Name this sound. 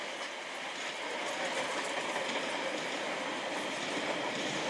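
freight train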